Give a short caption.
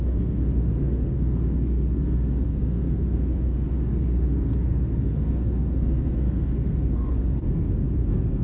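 Steady low rumble of jet engines and airflow inside the cabin of an Airbus A320-family airliner descending to land.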